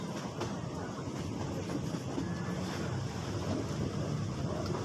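Steady running noise of a moving passenger train heard from on board: a continuous low rumble and rattle of the carriage, with a few faint clicks from the wheels on the track.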